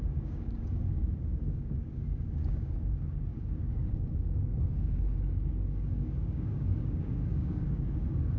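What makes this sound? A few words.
car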